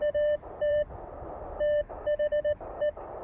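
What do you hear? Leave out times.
Elecraft K1 transceiver's CW sidetone: a steady beep keyed on and off in dots and dashes as Morse code is sent with a paddle, with receiver hiss between the characters. The Morse spells out a reply with the station's location: "RR FB", "QTH Antibes", "at the beach /P", ending with BK.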